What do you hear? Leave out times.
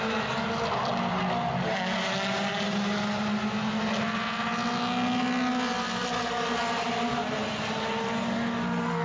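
Mini stock race cars' four-cylinder engines running hard on a short oval, several engine notes rising and falling as the cars lift and accelerate through the turns.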